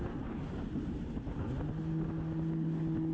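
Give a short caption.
Yamaha WaveRunner jet ski's engine running steadily under throttle, with wind and water noise.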